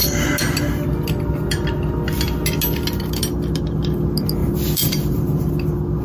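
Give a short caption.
Hand crimping pliers squeezing metal crimp sleeves onto a heavy monofilament leader: a scattering of faint metallic clicks and clinks.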